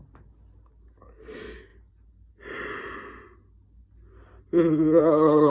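A man yawning: two breathy breaths, then near the end a loud, drawn-out vocal sound with a wavering pitch lasting about a second.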